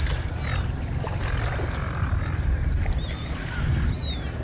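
Low rumble of wind on the microphone at the water's edge, with faint short bird chirps scattered through.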